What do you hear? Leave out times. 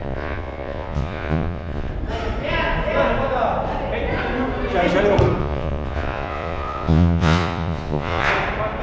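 Players' voices calling out across an indoor five-a-side pitch in a large, echoing hall.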